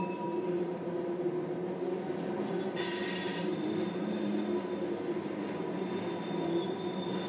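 Freight train of oil tank cars rolling past: a steady rumble of steel wheels on rail with thin, high wheel squeal over it, and a brief harsher screech about three seconds in.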